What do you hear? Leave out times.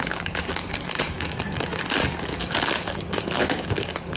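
Plastic ice-pop wrapper crinkling and tearing as hands peel its sealed seam open.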